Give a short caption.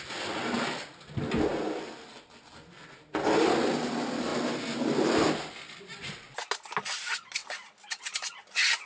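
Trowel and taping knife scraping and smoothing unmodified thin-set mortar over Kerdi-Band on foam shower wall board, in many quick, irregular scraping strokes.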